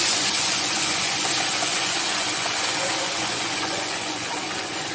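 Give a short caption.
Water poured from a steel kettle into a hot frying pan, hissing and sizzling as it hits the hot pan and food.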